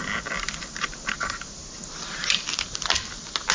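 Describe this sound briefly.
Small sharp plastic clicks and snaps from a Tasco trail camera being handled and set on a tree: buttons pressed and the case worked shut.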